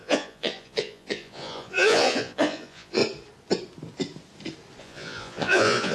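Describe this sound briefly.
A man's coughing fit.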